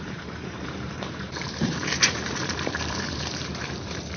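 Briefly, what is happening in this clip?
Thick, creamy sausage stroganoff sauce bubbling steadily as it boils in a pan, reducing so the sauce thickens. A wooden spoon stirs through it.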